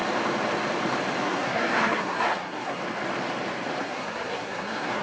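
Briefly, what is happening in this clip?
Steady vehicle noise.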